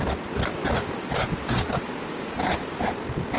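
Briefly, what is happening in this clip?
About a dozen irregular knocks and clicks from hand work on the lock hardware at the edge of a wooden door, over a steady background hiss.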